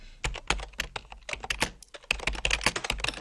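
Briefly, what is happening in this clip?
Rapid typing on a desktop computer keyboard, the keystrokes coming in quick runs with brief pauses between them.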